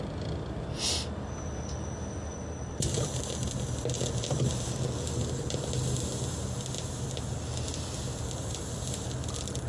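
Dual 435 automatic turntable's stylus setting down into the lead-in groove of a vinyl LP: a low hum, then a sharp click about two and a half seconds in as the needle lands, followed by steady record surface hiss and crackle with scattered pops.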